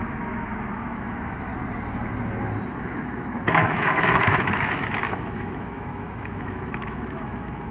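Diesel engines of a dump truck and a Sumitomo SH130 excavator running steadily. About three and a half seconds in, a sudden loud burst of noise lasts about a second and a half, then drops back to the engines.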